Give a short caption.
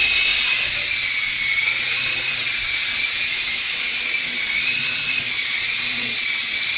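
Blade MCX micro coaxial electric RC helicopter hovering: the high-pitched whine of its small motors and rotors, the pitch wavering slowly up and down as the rotor speed changes.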